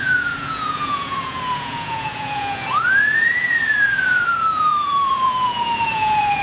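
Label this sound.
siren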